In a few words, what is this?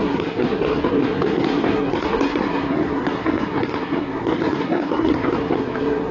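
crackling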